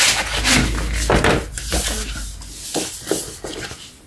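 A large paperback book being handled and its paper pages turned: a series of short, irregular rustles and rubs.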